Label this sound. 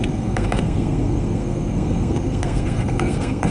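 stylus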